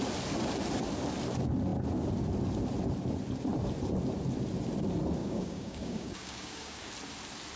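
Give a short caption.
Heavy downpour: dense, steady rain noise with a deep rumbling low end.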